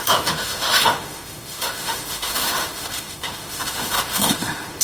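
Knife and fork cutting into a piece of roasted chicken on a metal roasting tray, to check whether it is cooked: faint scraping, with a few soft clicks of the utensils.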